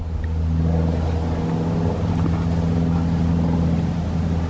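A motor running with a steady low hum, getting slightly louder about a second in.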